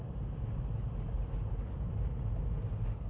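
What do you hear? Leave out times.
Engine and road noise of a moving vehicle: a steady low rumble, with a few faint clicks.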